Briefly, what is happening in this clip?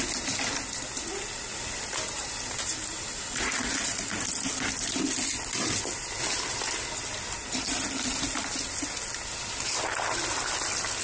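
Dry, brittle pieces of old beeswax honeycomb crackling and crunching in irregular bursts as they are handled and pushed down into a pot of hot water to melt.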